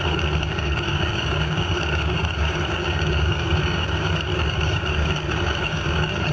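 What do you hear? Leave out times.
Steady loud drone of a flying-fox zipline trolley running at high speed along its steel cable, its pulleys whirring with wind rushing past.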